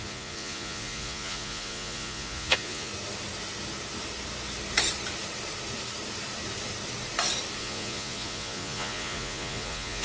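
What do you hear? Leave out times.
Chicken pieces sizzling steadily in sauce in a stainless steel pot, with a few sharp clicks of metal tongs against the pot.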